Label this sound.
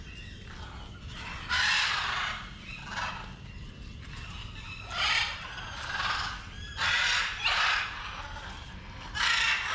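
bird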